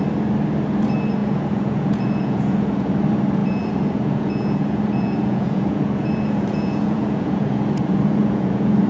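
Jewelry laser welding machine running with a steady low hum, while its touchscreen gives short beeps as number keys are tapped, about eight times. A single click comes near the end.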